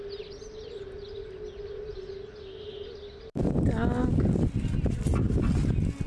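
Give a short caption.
Birds calling outdoors.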